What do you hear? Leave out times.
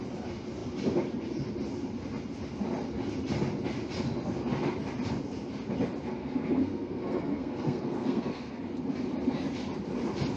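Passenger train running along the track, heard from inside the coach: a steady rumble of wheels on rails with scattered clicks.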